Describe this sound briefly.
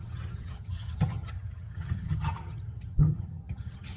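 Paper and plastic packaging crinkling and rustling as a new water pump's packing and instruction sheet are handled, with a few light knocks.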